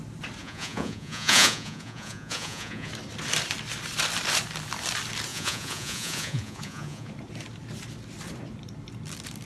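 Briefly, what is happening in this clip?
Paper napkin being crumpled and rustled in the hands: a run of crinkling noises.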